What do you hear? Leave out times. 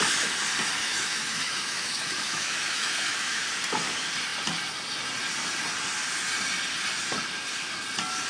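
Steam locomotive venting steam.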